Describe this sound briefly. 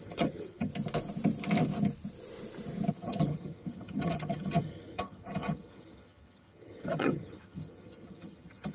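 Scattered knocks, clicks and rattles as a wooden bowl blank and a metal chuck key are handled at a stopped wood lathe, with the key turning the scroll chuck's jaws. A few knocks are much louder than the rest.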